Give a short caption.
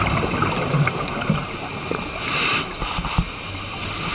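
A scuba diver breathing through a regulator underwater.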